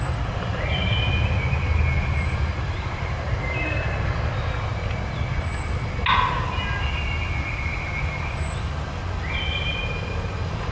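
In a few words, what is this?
songbird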